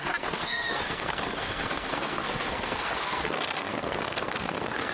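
GhostRider wooden roller coaster train running at speed along its wooden track, a loud, steady rumble and rattle mixed with wind buffeting the microphone. A brief high squeal rises above it about half a second in.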